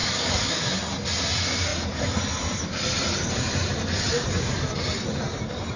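Small narrow-gauge steam locomotive moving off slowly, with steam blowing from around its cylinders. It makes a loud steam hiss that swells in rhythmic blasts about once a second, then fades as the engine draws away.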